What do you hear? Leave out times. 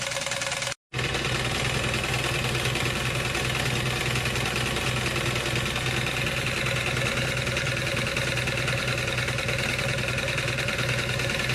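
Wilesco D145 toy live-steam engine running steadily, driving its line shaft and belt-driven workshop models, with a fast, even mechanical clatter.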